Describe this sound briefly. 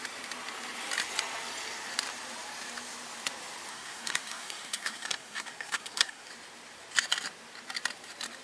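Irregular clicks and taps of a WEG CFW500 frequency inverter's plastic housing and control circuit board being handled and pressed together as the board is fitted back into its case.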